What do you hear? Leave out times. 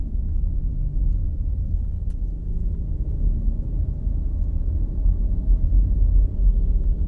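Car cabin noise while driving: a steady low rumble of engine and tyres on the road.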